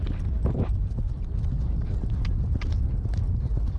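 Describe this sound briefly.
Hoofbeats of a ridden horse on grass, an irregular series of knocks, over a heavy rumble of wind on the microphone.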